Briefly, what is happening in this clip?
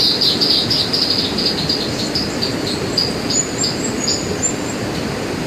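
A small bird calling.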